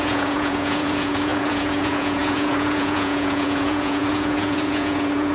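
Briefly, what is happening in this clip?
Belt-type optical color sorter running while it sorts garlic cloves: a steady machine hum with a constant drone, over a dense run of fast clicks and taps from the air ejectors and the cloves dropping into the output bags.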